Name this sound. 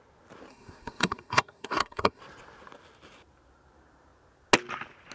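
rifle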